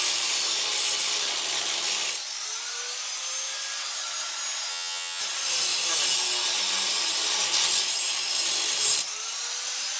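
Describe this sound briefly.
Electric angle grinder cutting into a seized U-joint held in a vise. It is steadily loaded for most of the time.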